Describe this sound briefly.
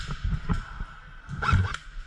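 Scattered sharp ticks and snaps from airsoft guns firing and BBs hitting around an indoor field.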